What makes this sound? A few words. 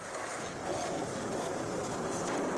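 skateboard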